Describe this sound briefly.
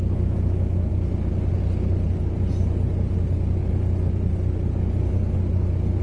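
A motor running steadily: a low droning hum over a constant rumble, with no change in pitch or level.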